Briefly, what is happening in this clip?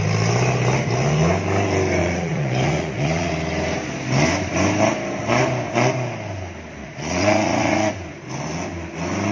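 Off-road 4x4 engines revving up and dropping back again and again as the vehicles push through a flowing, muddy river crossing.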